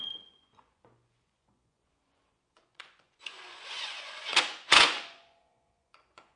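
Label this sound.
impact driver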